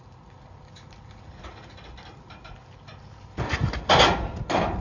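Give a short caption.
A car trailer's perforated aluminium loading ramp being pulled out of its slot.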